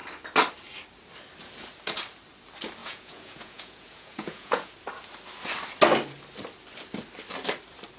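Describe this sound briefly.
Knocks and clunks of timber blocks and beams being handled and fitted under a table frame, irregular and scattered, with a few longer scraping sounds.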